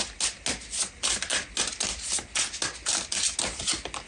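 A deck of tarot cards being shuffled by hand: a quiet run of quick card flicks, about four a second.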